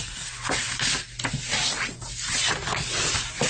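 Bone folder rubbed across scored cardstock, creasing and burnishing the folds: a dry papery scraping with a few sharp ticks of the paper.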